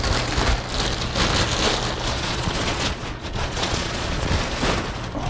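Thin plastic bag crinkling and rustling as it is pulled off foam packing; the rustling dies away near the end.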